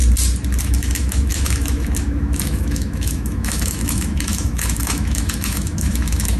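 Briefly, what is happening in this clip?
Fingers and nails picking at and peeling plastic shrink-wrap off a CD jewel case: irregular small clicks and crinkles of film and hard plastic.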